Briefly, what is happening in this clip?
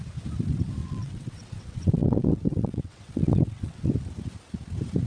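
Wind buffeting the microphone in gusts.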